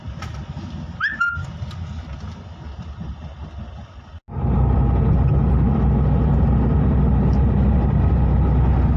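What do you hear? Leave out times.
Street traffic noise beside parked trucks.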